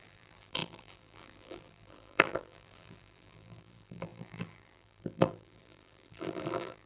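Metal parts of a Piaggio Ciao moped's centrifugal clutch clicking and knocking as they are handled and taken apart by hand: a handful of sharp knocks, the loudest about two seconds in, then a short rubbing scrape near the end.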